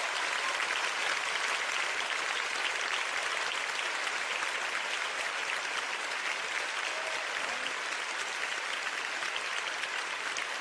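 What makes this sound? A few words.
audience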